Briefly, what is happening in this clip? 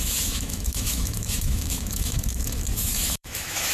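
A pile of dry leaves burning in a small bonfire, crackling over a low rumble.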